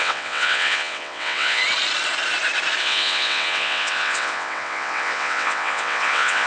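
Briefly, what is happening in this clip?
Electric motor and gear whine of an HG P407 radio-controlled truck, the pitch rising and falling as the throttle changes, over a steady hiss of the truck driving on snow.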